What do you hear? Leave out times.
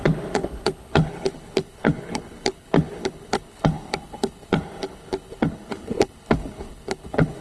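Flamenco footwork: the heels and soles of a dancer's shoes striking a wooden stage floor in sharp, separate stamps at an uneven, unhurried rhythm, with a few quick flurries and a short ring after the stronger strikes.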